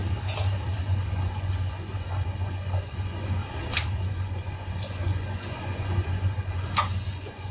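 Raw blue swimming crabs laid into a steel wok of lobsters, their shells giving a few sharp clicks and knocks, about four in all, over a steady low rumble.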